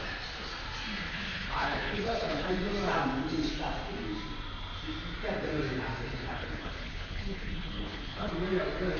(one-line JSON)
{"title": "大鵬新城, North Dist., Hsinchu City - In the community hall", "date": "2017-10-19 14:45:00", "description": "In the community hall, Many elderly people chatting, Young from all over China, Various languages and accents, Binaural recordings, Sony PCM D100+ Soundman OKM II", "latitude": "24.80", "longitude": "120.95", "altitude": "19", "timezone": "Asia/Taipei"}